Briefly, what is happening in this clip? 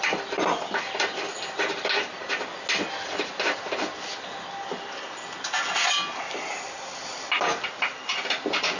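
Scattered metal clicks and knocks of a mower-deck spindle housing being lined up against the steel deck and its self-tapping bolts being handled.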